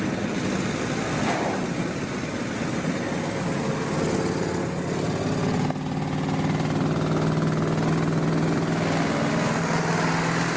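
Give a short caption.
1931 BSA three-wheeler's V-twin engine running on the move, its note rising and falling with speed over wind and road noise.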